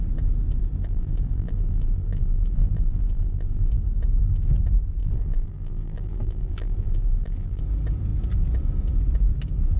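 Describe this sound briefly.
Car driving at low speed, heard from inside the cabin: a steady low rumble of engine and tyres on the road.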